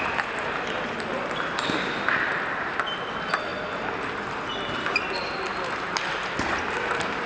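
Busy table tennis hall: scattered sharp clicks of table tennis balls hitting bats and tables from the surrounding matches, short squeaks of shoes on the sports floor, and a murmur of voices.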